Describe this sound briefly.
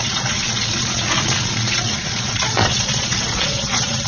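Fish steaks sizzling as they shallow-fry in a little oil in a frying pan.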